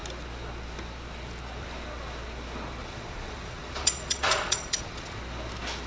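Steady low hum and hiss of the stall's surroundings, broken about four seconds in by a quick run of sharp metallic clinks, steel tongs knocking against the stainless-steel fryer pan and draining tray.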